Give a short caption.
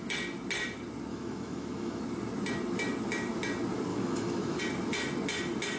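A propane forge burner runs steadily throughout.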